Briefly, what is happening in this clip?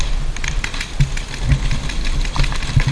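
Movement noise on a body-worn camera during a paintball game: a steady low rumble with scattered, irregular sharp clicks and taps.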